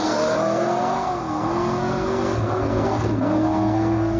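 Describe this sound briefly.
Car engine revving hard as it accelerates away.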